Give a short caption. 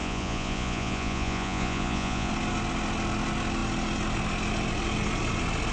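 A jet fuel truck's engine idling steadily, a constant low running note with no revving.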